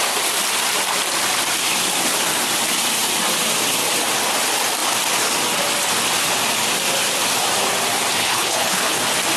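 Splashing water in a swimming pool: a person jumps in at the start, then a steady hiss of churning, splashing water from people moving in the pool.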